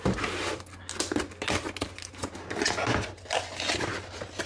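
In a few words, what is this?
cardboard box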